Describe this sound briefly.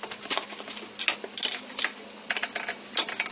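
Ratchet clicking in short irregular bursts, with light metallic clinks of hand tools, while the oil pan bolts are tightened.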